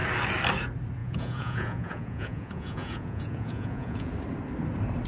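Razor blade scraping loose base-coat paint off a car's body panel, the paint lifting away in sheets. A louder rasping scrape in the first second, then lighter scraping with scattered small ticks.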